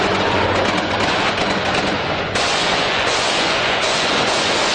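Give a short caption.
Loud, heavy sustained gunfire, many weapons firing at once in dense overlapping shots.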